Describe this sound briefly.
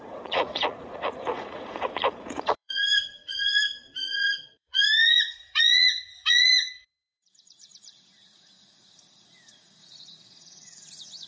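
A red kite's whistled calls: a run of short notes, each bending in pitch.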